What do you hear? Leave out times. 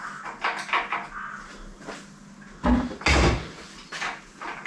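Clicks and knocks of tools and parts being handled while dismantling a bike frame, coming irregularly.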